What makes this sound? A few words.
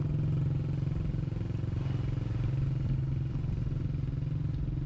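engine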